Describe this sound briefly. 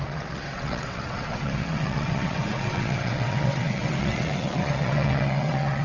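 A 2011 Ford F-250 Super Duty's 6.7-litre V8 diesel engine running near idle, a steady low hum that swells slightly louder a couple of times.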